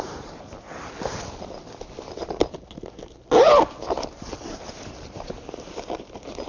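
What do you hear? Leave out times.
The zipper joining a BedRug bed liner's sidewall to its floor piece being pulled shut a little at a time.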